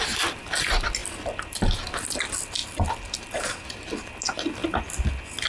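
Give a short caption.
Close-up eating sounds of stir-fried instant noodles with chicken: wet chewing and crunching clicks, with a couple of longer noisy slurps.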